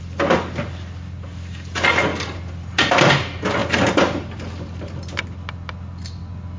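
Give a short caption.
Tools and small metal parts being picked up and handled at a workbench: a few short clattering knocks.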